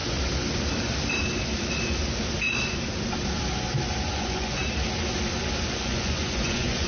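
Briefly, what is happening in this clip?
Raw intestine pieces sizzling steadily on a hot tabletop grill pan at a Korean barbecue, with a few sharp metal clinks from the tongs and grill fittings.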